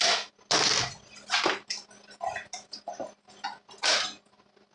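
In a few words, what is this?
metal parts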